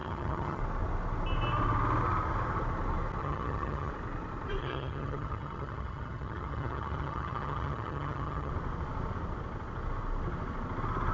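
Steady, fairly quiet engine and road noise of a motorcycle riding at cruising speed behind a jeep. Short high beeps come right at the start, about one and a half seconds in and about four and a half seconds in.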